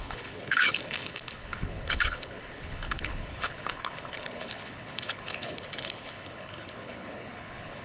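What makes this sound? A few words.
metal handling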